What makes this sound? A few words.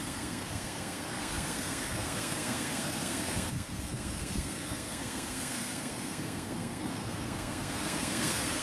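ocean waves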